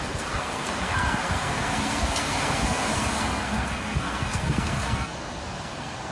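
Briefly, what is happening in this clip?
Birds calling in street trees, a few short sweeping chirps and calls.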